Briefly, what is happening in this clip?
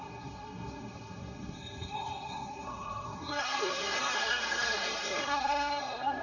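A diesel locomotive's horn sounding.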